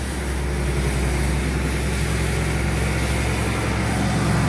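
Classic Case tractor's engine running steadily while its hydraulically driven sweeper brush scrubs across the concrete yard; the brush turns slowly because the old tractor's hydraulics lack flow. The engine grows louder toward the end as the tractor comes close.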